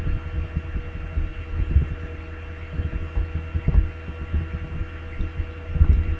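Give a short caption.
Steady electrical hum with several constant whining tones, picked up by a computer's recording microphone.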